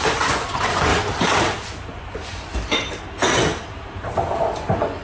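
Containers and jars being handled and set down on a kitchen countertop: a run of light knocks and clatters, the sharpest about three and a half seconds in.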